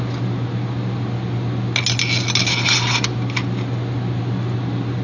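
A quick cluster of metallic clinks and rattles lasting about a second, starting a little over one and a half seconds in, then one more click: small steel SKS rifle parts being handled on a wooden workbench. A steady low hum runs underneath.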